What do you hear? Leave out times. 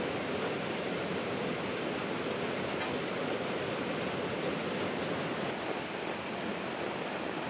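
Heavy rain falling on foliage, ground and standing water, a steady dense hiss.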